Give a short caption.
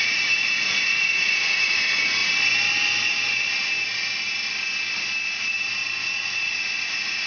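Art-Tech RedWolf radio-controlled model helicopter in flight, its electric motor and rotor giving a steady high whine that wavers slightly in pitch.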